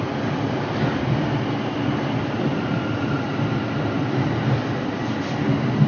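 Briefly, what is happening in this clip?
Toronto Rocket subway train running between stations, heard from inside the passenger car: a steady rumble of wheels and running gear.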